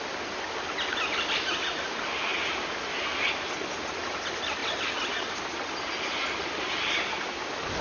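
Steady hiss of a flowing river, with small birds calling on and off over it.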